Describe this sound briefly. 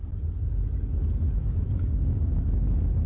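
Car cabin road and engine rumble while driving.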